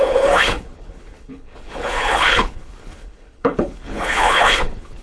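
Hand plane shaving the edge of a wooden door, three strokes about two seconds apart, each a rasping hiss of the blade cutting a shaving. The cuts are beveling the door edge down toward a marked line.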